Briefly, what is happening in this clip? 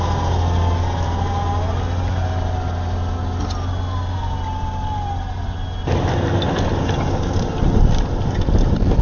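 Large tractor engines, among them a Fendt's, running steadily under load while working the field. The sound jumps abruptly several times where clips are cut together.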